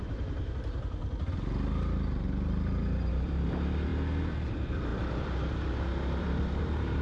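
Yamaha FZ-X motorcycle running steadily at road speed, its single-cylinder engine and the ride giving a low, continuous rumble that picks up slightly about one and a half seconds in.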